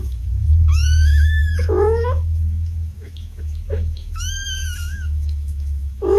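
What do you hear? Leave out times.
Kittens mewing: a few high, thin, drawn-out mews, with shorter, lower cries between them, over a low steady hum.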